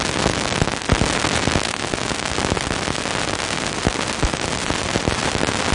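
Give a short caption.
Cassini Radio and Plasma Wave Science recording turned into audio: a dense crackle of dust grains striking the spacecraft as it crosses Saturn's faint Janus–Epimetheus ring, each impact vaporizing into a tiny cloud of plasma.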